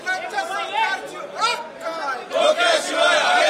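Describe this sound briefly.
A group of men shouting protest slogans in Marathi in unison, many voices overlapping in a rhythmic chant.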